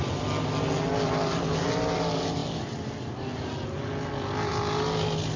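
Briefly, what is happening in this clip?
Several open-wheel dirt-track race cars racing around the oval, their engines at high revs, the pitch rising and falling as they pass and go through the turns.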